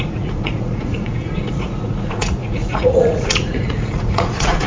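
Close-miked chewing of a mouthful of food, with scattered sharp wet mouth clicks and smacks that come more often in the second half.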